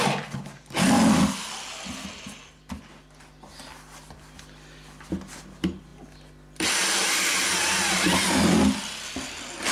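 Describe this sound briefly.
Power drill with a 3/8-inch bit boring drainage holes through the bottom of a garbage can.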